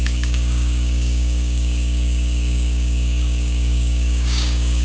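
Steady low electrical mains hum with its overtones, with a faint brief scratch near the end.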